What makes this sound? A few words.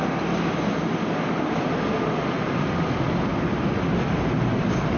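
train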